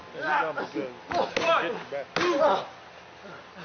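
Two sharp smacks from the wrestling action, under a second apart, the first the louder, amid men's voices.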